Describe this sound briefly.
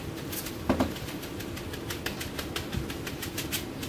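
Soft, irregular clicking and scraping of a gloved hand packing wet mortar around a stove pipe in a brick chimney opening.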